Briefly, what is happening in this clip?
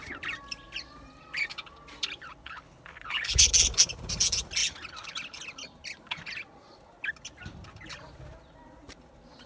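A flock of budgerigars chattering.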